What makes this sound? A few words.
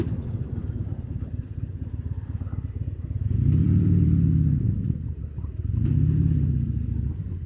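motorcycle engine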